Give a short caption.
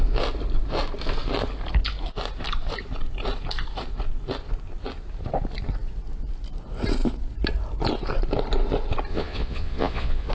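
Close-miked crunching and chewing of fresh cilantro sprigs eaten off a shrimp skewer: a steady run of small crisp crunches.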